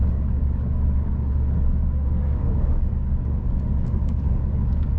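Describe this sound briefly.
Scania R440 truck's 13-litre inline-six diesel running steadily while driving, a continuous low drone with no change in pitch.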